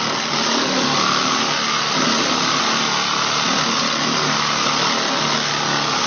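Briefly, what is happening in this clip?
Pneumatic air file fitted with 40-grit paper sanding down cured body filler on a door bottom, running steadily without a break.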